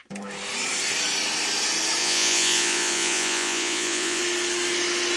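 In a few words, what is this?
vacuum cleaner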